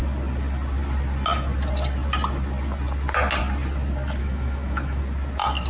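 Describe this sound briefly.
Pomegranate arils being mashed through a mesh sieve with the bottom of a glass: wet squishing and juice dripping, with many small clicks and crackles.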